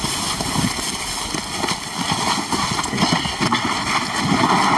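Several people walking and scuffing through dry grass while carrying a heavy load, with irregular footsteps, rustling and knocks.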